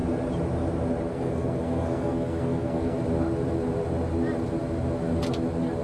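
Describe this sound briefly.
Turboprop airliner's engines and propellers heard from inside the cabin during the takeoff roll: a loud, steady drone made of a stack of even tones over a low rumble.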